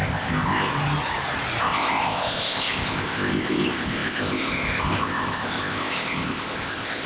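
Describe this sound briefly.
City street traffic: several car engines running, with a low engine hum that rises and fades as cars move off.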